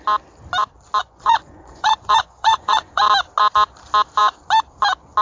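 Nokta Makro Simplex metal detector giving a string of short mid-pitched beeps, about three a second, some bending slightly in pitch, as the coil is swept over ground full of metalworking slag that sets it off.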